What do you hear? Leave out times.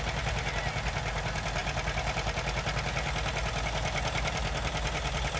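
Diesel farm tractor engine running steadily under heavy load as it pulls the weight sled in a low gear, a loud, even drone without much change in pitch.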